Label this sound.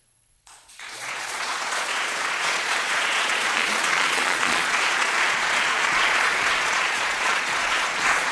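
applause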